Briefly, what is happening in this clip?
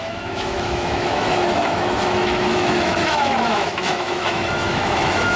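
Tigercat LX830D tracked feller buncher running under load: its diesel engine and hydraulics make a steady mechanical drone.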